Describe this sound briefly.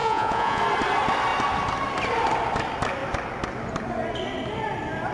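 A basketball bouncing on a hardwood gym floor during play.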